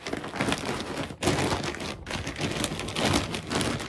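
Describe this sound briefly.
Insulation batts and their plastic wrapping being handled: crinkling, rustling and tearing with scattered small knocks.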